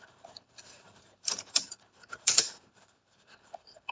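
Computer keyboard keys and mouse buttons clicking: a handful of short sharp clicks, the loudest about two and a half seconds in and another just after four seconds.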